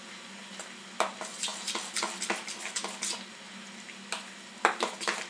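A spoon stirring thick dal dhokla batter in a stainless steel bowl, scraping and clinking against the bowl in quick strokes. It starts about half a second in, pauses briefly midway, then picks up again.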